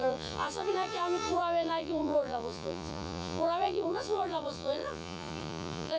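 A woman speaking loudly and emotionally in Marathi close to a handheld microphone, with a short pause about halfway, and steady street traffic noise behind her.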